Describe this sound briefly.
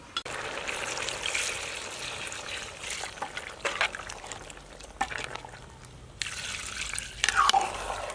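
Metal ladle stirring a liquid pork-rib curry with pineapple and onion in a steel pot: wet sloshing and stirring with scattered clinks of the ladle against the pot.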